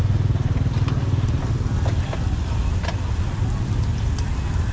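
Street traffic: a steady low engine rumble from motor vehicles, with a few faint light clicks scattered through it.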